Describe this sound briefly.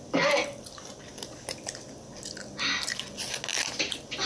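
Close-up chewing of oxtail.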